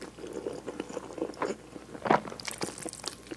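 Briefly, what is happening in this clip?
Close-miked eating of tomato cream spaghetti.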